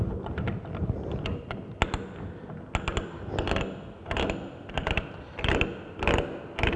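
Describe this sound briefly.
Ratchet and pawl of a hand-operated ratchet pipe die stock clicking as the die head is worked back off a freshly threaded metal pipe.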